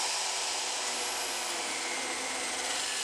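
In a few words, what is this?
chop saw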